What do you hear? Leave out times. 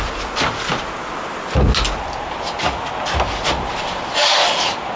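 Knocks and thumps of a wooden plank countertop panel being tipped and shifted on a tarp over a wooden porch floor.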